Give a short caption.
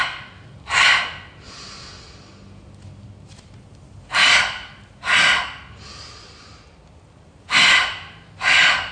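A woman's forceful Pilates breathing: four pairs of sharp, audible breaths through the mouth and nose.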